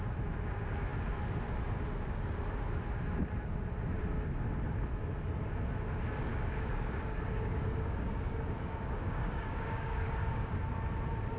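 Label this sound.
e-bike motor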